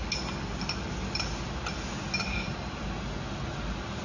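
A run of about eight light, ringing clinks over three seconds as a small ceramic bowl of sliced green onions is tipped and tapped out into a hammered metal hot pot, over a steady low background hum.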